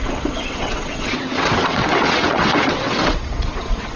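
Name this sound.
leaves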